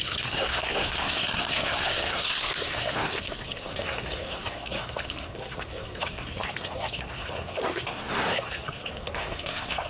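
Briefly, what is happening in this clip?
African elephant drinking at a waterhole.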